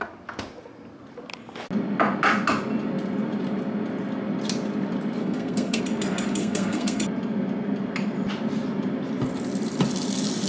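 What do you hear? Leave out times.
A spoon clinking and tapping against a ceramic bowl as egg is beaten and stirred, with small clicks of handling kitchenware.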